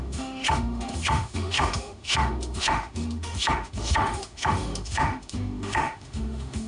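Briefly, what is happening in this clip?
Kitchen knife slicing green peppers into thin strips on an end-grain wooden cutting board.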